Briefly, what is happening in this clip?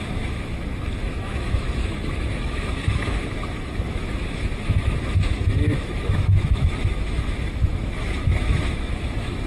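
Low, gusty rumble of wind and sea on the microphone.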